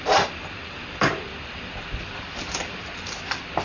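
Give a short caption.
Plastic shrink-wrap being torn and peeled off a cardboard trading-card box: irregular crinkling and sharp crackles.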